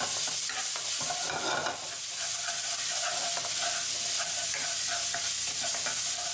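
Minced garlic sizzling in hot oil in a non-stick wok, stirred with a wooden spatula that scrapes and taps against the pan: the garlic is being fried until fragrant.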